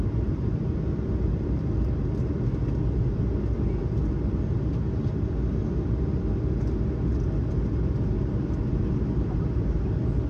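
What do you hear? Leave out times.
Steady cabin noise inside an Airbus A220-100 in flight: a constant low rumble of its Pratt & Whitney PW1500G geared turbofan engines and airflow, with a faint steady whine above it.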